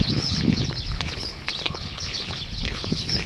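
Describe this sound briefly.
Footsteps on a dirt lane during a walk, a run of short low thuds, with birds chirping steadily in the background.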